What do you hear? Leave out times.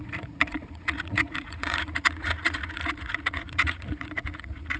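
Sea water heard through a submerged camera housing.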